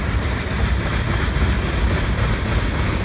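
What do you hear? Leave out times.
Cars of a mixed freight train rolling past.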